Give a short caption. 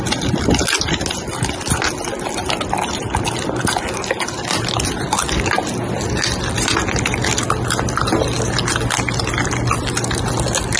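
German Shepherd puppy eating a raw meal mixed with kibble from a stainless steel bowl: irregular chewing and crunching, with sharp clicks against the bowl, over a steady low hum.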